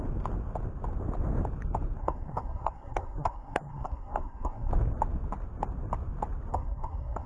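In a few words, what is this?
horse hooves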